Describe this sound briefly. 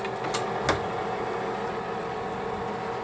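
Oven's convection fan running with a steady mechanical hum.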